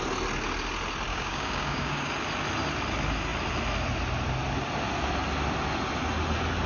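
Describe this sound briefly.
Heavy highway traffic: buses and other vehicles passing close by, their engines and tyres making a loud, steady rush.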